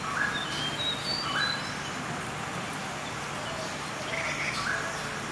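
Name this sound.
bird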